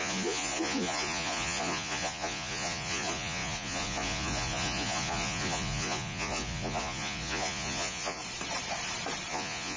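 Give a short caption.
Chili spice paste sizzling in a wok while a spatula stirs and scrapes it around the pan.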